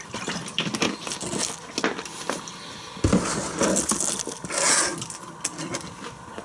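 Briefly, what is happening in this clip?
Foil-lined popcorn bag crinkling in short, irregular bursts as a hand rummages in it for popcorn.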